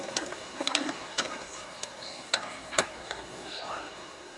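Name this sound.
hand tool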